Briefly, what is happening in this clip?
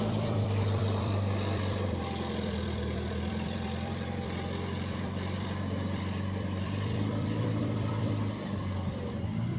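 Small crawler bulldozer's diesel engine running under load.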